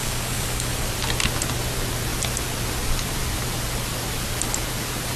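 Computer mouse buttons clicking: short sharp clicks, often a quick press-and-release pair, about half a dozen times at irregular intervals. A low steady hum sits underneath.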